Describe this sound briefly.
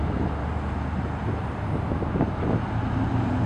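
A steady procession of Chevrolet Corvettes driving past one after another, with tyre and traffic noise.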